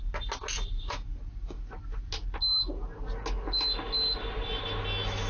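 Bajaj Majesty ICX7 induction cooktop: fingertip taps on its touch panel with short high beeps as buttons are pressed, three of them in the middle. From about three seconds in, the repaired cooktop starts heating with a steady hum, joined near the end by a faint hiss.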